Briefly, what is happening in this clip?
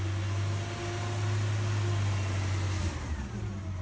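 Natural-gas Autocar WX garbage truck engine running and revving, its pitch rising and falling.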